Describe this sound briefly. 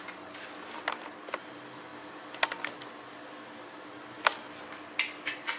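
A hand tapping and clicking on a marble tile floor: irregular clusters of sharp taps.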